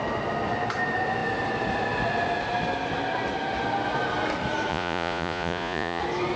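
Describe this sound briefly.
E231 series 1000 electric train accelerating out of the station, its inverter motor drive whining.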